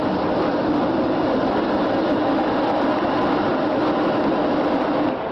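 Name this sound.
ocean waves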